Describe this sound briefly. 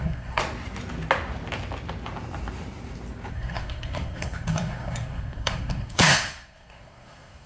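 Plastic clips of an Acer Predator Helios 300 laptop's bottom cover clicking and snapping loose as the tight cover is pried off by hand. Small ticks run throughout, with sharp cracks.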